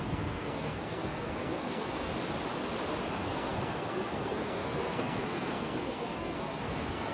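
Ocean surf breaking and washing onto the beach, a steady rushing noise.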